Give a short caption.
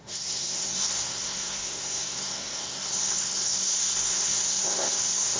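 Rub-coated chicken breasts sizzling on hot grill grates.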